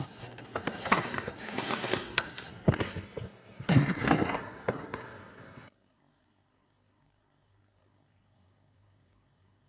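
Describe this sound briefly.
Irregular knocks, thuds and rustling picked up by an open desk microphone, with papers being handled.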